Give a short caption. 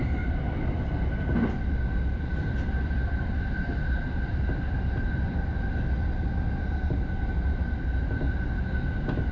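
Inside a JR Sobu Line Rapid electric commuter train running at speed: a steady low rumble.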